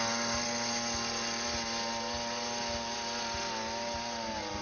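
Gas-powered ice auger's engine running at high speed while it bores a hole through lake ice. Its pitch sags briefly near the end and comes back up.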